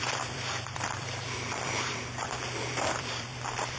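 Footsteps on a dry leaf-littered dirt trail: a string of short, uneven crunches and clicks, with a steady low hum underneath.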